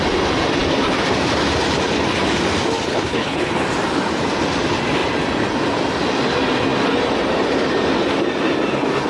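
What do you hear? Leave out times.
Cars of a CSX mixed freight train rolling past at close range: a steady rumble of steel wheels on rail, broken by repeated clacks as the wheels pass over the rail joints.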